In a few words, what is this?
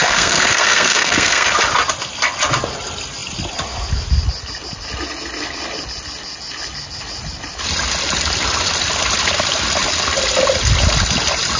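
water splashing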